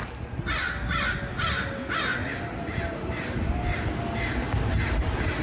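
A crow cawing repeatedly: a run of about ten short caws, roughly two a second, growing fainter toward the end.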